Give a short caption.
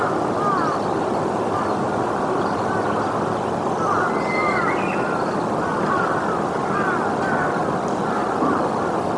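Crows cawing.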